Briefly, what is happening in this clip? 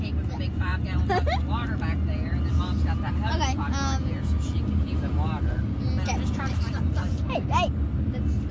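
Steady low rumble of a car driving, heard from inside the cabin, with children's voices and short vocal sounds, some sliding in pitch, over it.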